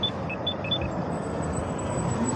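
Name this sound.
bus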